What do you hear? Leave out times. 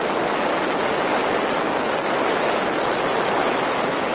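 MFD Crosswind Nimbus Pro RC plane in flight, heard from a camera on its back.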